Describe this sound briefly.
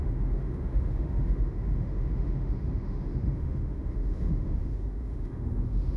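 Steady low rumble of a car driving along a street, its engine and tyre noise heard from inside the cabin.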